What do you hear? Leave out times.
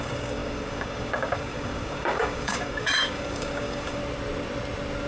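Kitchenware clinking and clattering at a food counter: three light clicks.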